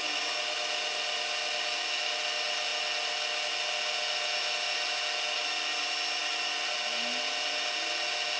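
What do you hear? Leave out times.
Milling machine spindle running steadily while an end mill takes a facing cut across the top of a small casting, a steady whine made of many tones at once.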